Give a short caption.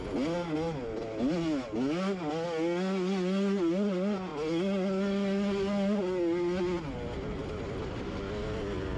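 1985 Honda CR125's single-cylinder two-stroke engine at racing pace, held at high revs for long stretches.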